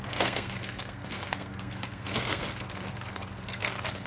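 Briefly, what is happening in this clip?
Clear plastic bag crinkling in irregular bursts as hands press and shift it.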